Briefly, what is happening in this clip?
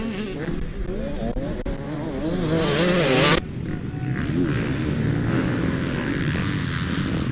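Motocross bike engines revving as riders come through a dirt corner, the pitch rising and falling as the throttle opens and closes.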